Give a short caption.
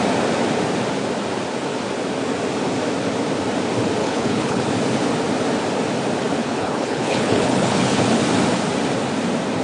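Ocean surf.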